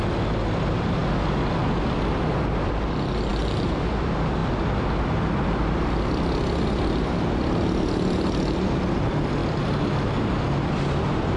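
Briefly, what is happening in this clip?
Motorbike riding at road speed: the engine runs steadily under loud wind and road noise.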